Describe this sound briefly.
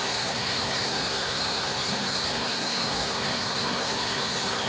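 Small waterfall cascading over rocks into a stream: a loud, steady rush of falling water.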